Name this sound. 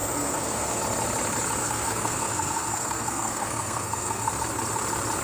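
bus engine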